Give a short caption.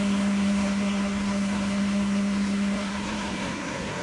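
Hotpoint-Ariston Aqualtis front-loading washing machine running with a steady motor hum.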